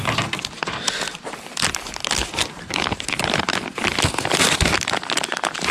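Irregular crinkling and crackling, with scattered sharp clicks and knocks.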